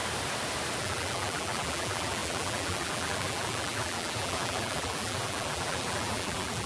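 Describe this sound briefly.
Steady rush of floodwater pouring over a concrete dam overflow below culvert pipes, swollen by heavy overnight rain.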